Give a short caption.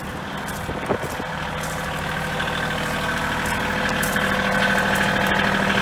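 Kioti compact tractor's diesel engine running steadily, its loudness and pitch shifting a few times.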